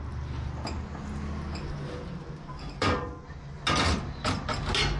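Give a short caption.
Cookware and metal utensils clattering and clinking.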